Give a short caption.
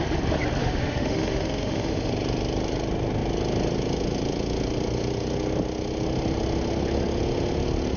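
Kart engine heard from on board at racing speed, its pitch climbing steadily along each straight and dropping sharply each time the throttle is lifted for a corner, several times over, with steady wind and track noise underneath.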